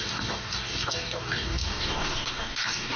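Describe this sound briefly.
Chickens clucking.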